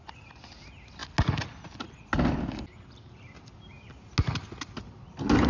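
A basketball bouncing on an asphalt court: two sharp thuds, about a second in and again about three seconds later, with a brief duller noise between them.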